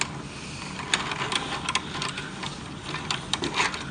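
Plastic wheels of a Transformers Optimus Prime toy truck rolling and being shifted over a ridged plastic display base: a steady low rumble with scattered small clicks of hard plastic.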